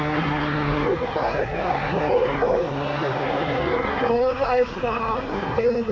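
Street ambience: a steady engine drone from passing traffic or an aircraft overhead, fading out a little past halfway, with voices in the background.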